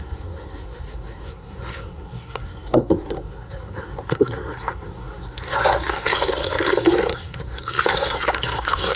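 A large sponge sloshed and squeezed out in a bucket of water, in two splashy spells of about a second and a half each. A sharp knock and a few lighter knocks come a few seconds before them.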